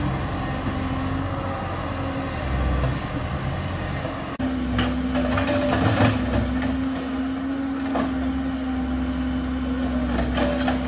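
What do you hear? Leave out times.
Komatsu PC130 hydraulic excavator's diesel engine running steadily with a constant hum, with several sharp metallic clanks and knocks from the machine as it works the mud.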